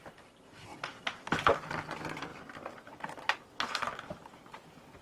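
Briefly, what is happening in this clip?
Cardboard box being handled: irregular rustling and scraping with a few sharp knocks, coming and going in bursts with short quiet gaps.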